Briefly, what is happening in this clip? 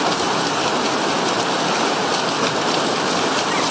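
Small mountain stream cascading over rocks in a steady, unchanging rush of water.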